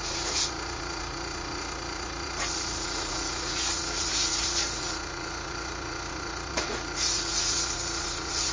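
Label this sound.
metalwork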